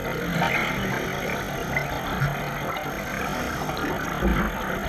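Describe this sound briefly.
Scuba divers breathing through their regulators underwater: exhaled air bubbling out in uneven bursts, with a couple of short low thumps.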